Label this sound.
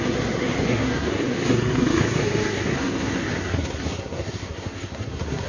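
motorcycle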